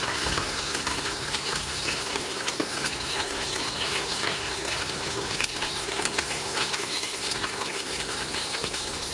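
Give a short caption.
Snapper pieces frying in hot oil in a wok: a steady, loud sizzle with crackles and spits.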